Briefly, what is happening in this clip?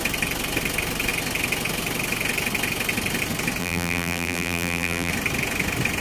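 Mitsubishi L300 diesel engine running at idle after a freshly installed timing belt.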